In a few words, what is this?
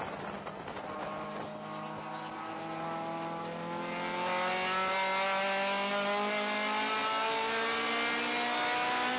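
car engine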